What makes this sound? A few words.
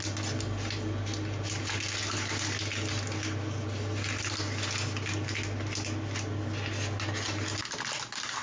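knife cutting pie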